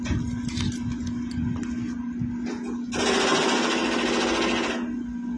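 A small motor-driven mechanism gives a rapid, rattling buzz that starts suddenly about three seconds in and stops after about two seconds. It sounds over a steady low hum, with a few light clicks and knocks before it.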